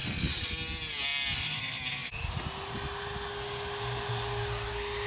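Dremel rotary tool with a cut-off wheel cutting the mounting arm off a car's rear wiper motor, its whine wavering in pitch as the wheel bites. About halfway through, the sound changes abruptly to a steady high whine that briefly climbs and then holds.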